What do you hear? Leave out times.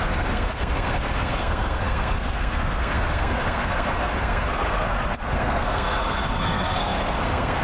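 Jet engines of a Korean Air twin-engine widebody airliner at takeoff thrust: loud, steady jet noise with a heavy deep rumble as it rolls down the runway and lifts off.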